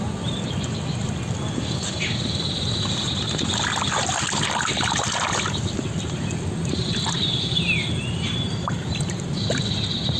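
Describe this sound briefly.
Hands sloshing and splashing in a shallow hole of muddy water, groping for eels.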